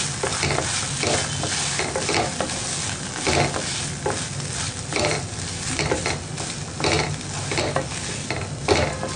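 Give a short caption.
Wooden spatula stirring and scraping cooked pearl barley, peanuts and onion through a hot oil tempering in a pan.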